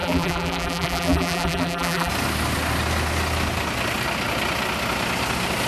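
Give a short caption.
Diesel engines of a column of fire engines and fire-service vans running.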